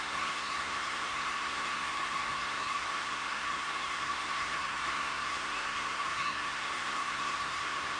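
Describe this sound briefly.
Electric food processor motor running at high speed with a steady high whine, blending a raw pork and chicken farce toward a smooth, fine paste.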